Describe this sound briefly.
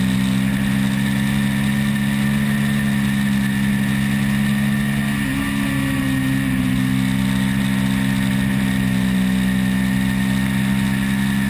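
Twin-cylinder race motorcycle engine running hard at high revs, heard from on board with wind noise. Its pitch holds steady.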